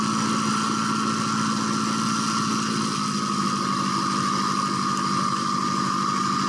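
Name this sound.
vehicle engine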